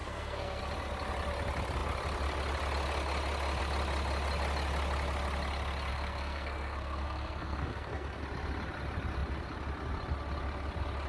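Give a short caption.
1999 Kenworth grain truck's diesel engine running steadily.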